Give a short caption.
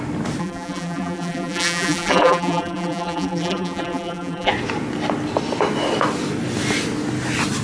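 Small plastic bottle caps being slid and shuffled across a wooden floor by hand.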